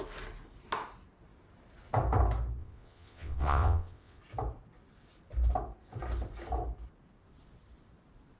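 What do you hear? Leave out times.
Small kitchen knife slicing fresh strawberries on a wooden cutting board, with a few heavier knocks of the blade against the board.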